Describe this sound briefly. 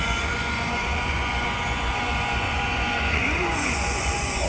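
Electric motors of a Huina 1593 RC excavator whining in short runs as the arm works and the upper body swings, the pitch sliding up and down with each movement.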